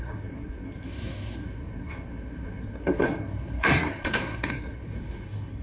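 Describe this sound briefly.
Aerosol gun cleaner sprayed in two short hissing bursts onto disassembled Winchester SX4 shotgun parts.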